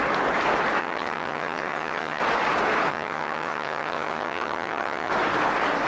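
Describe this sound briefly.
Audience applauding, a steady dense clapping.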